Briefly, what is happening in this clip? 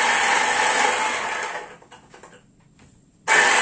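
Electric mini chopper running with a steady whir, grinding herbs and spices.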